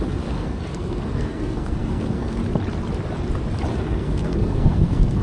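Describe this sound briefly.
Wind buffeting the microphone of a small paddled packraft on open water, a steady low rumble that swells and eases. Three sharp knocks are spread through it.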